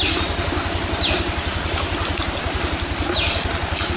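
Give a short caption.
Outdoor ambience.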